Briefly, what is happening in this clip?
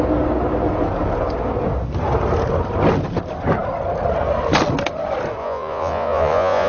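Car engine droning, heard from inside the cabin.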